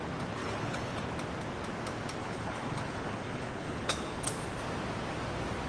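Small clicks and taps from handling airsoft gas blowback guns and magazines, with two sharper clicks about two-thirds of the way through, over a steady background hiss.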